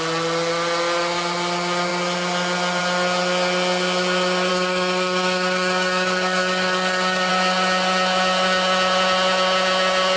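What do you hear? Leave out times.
Electric sander fitted with 60-grit paper running steadily while it is passed slowly over a rough board, a steady motor whine with sanding hiss.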